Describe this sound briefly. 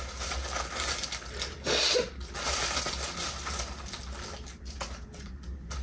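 Plastic wrapping crinkling and rustling as it is handled.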